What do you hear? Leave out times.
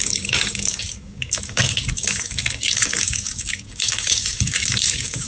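Soaked bar soap squeezed and crushed by hand, its softened layers crunching and crackling as it breaks apart into mushy chunks.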